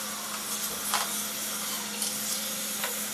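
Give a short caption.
Busy dental office ambience: a steady hum of dental equipment such as suction.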